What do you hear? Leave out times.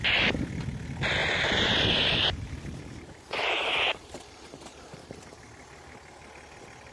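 Off-road vehicle engine running low and steady.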